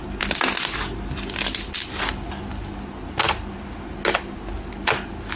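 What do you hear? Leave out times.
Thick slime full of foam beads being kneaded, squeezed and stretched by hand.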